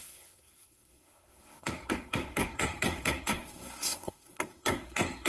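A quick run of sharp metal taps, about five a second, starting about one and a half seconds in with a short break partway through. These are the pad retaining pins being tapped flush in a car's brake caliper.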